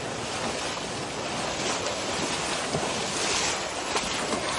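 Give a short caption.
Asian elephants wading through deep floodwater, the water splashing and churning around their legs and growing louder as they come closer, with wind noise on the microphone.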